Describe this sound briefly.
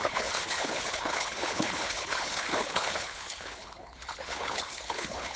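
Dog digging and pawing in a shallow muddy puddle: irregular wet splashing and sloshing of muddy water.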